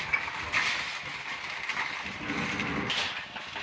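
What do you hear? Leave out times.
Rustling and scraping handling noise as the phone rubs against clothing, with the light rattle and clink of a wire shopping cart being pushed, in irregular bursts.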